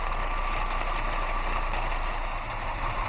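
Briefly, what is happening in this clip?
B-Mod dirt-track race car's V8 engine running steadily at low revs, heard from inside the cockpit, with a faint whine that wavers in pitch.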